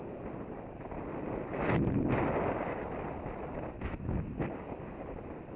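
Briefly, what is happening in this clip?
Wind rushing over the microphone of a camera on a moving bike, steady throughout.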